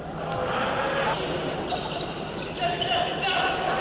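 Live sound of an indoor basketball game: the ball knocking on the hardwood court and sneakers giving short high squeaks, with voices calling out in the hall, louder near the end.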